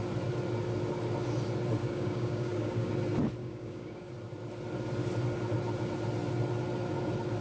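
Lathe motor running steadily with a resin pen blank spinning between centers, a steady hum. A single sharp click comes about three seconds in, after which the hum briefly drops and comes back.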